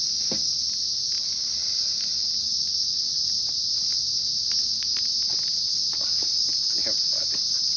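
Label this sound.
insects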